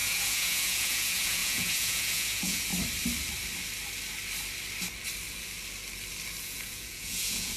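Milk sizzling as it is poured into a hot flour-and-oil roux in a non-stick frying pan and stirred with a wooden spatula, the start of a thick white paste. The sizzle is loudest at first and slowly fades, with a few light knocks of the spatula against the pan about two and a half seconds in and again around five.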